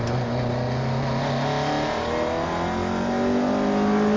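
Opel Ascona A rally car's engine heard from inside the cabin, holding a steady note for about a second and a half, then rising steadily in pitch as the car accelerates.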